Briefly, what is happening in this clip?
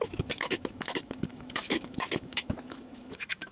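Metal spoon scooping cream cheese out of a plastic tub into a square bowl of mayonnaise: a run of small, irregular clicks, taps and scrapes.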